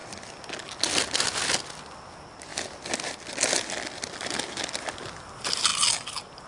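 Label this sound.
plastic packet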